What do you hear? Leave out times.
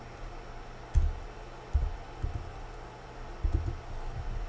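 Computer keyboard being typed on.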